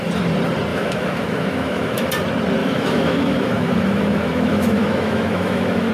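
Hot oil sizzling in a large karahi as folded pastries deep-fry, over a steady low mechanical hum, with a couple of light clicks about two seconds in.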